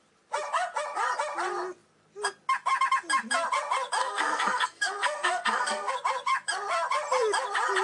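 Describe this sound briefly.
Dog yelping and whining in short separate bursts of gliding, high-pitched calls.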